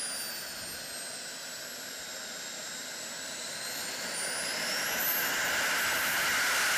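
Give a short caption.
JetCat 120 model jet turbine in an RC Pilatus B4 glider, running on the ground with a loud rush and a high whine.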